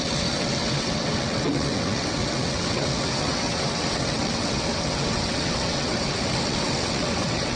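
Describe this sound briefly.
Steady hiss and hum of machinery in an automated robotic production cell, with a few short, sharp clicks and clacks from the equipment.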